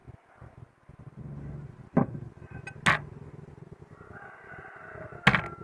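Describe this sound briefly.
Several sharp knocks and clatters as a steel kukri blade is handled and laid on a wooden workbench, over a steady low hum.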